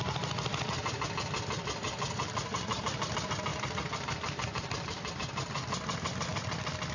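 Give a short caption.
An engine idling steadily, with a fast, even mechanical clatter.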